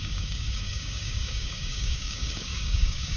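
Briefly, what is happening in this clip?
Food sizzling steadily in a metal pot over a campfire.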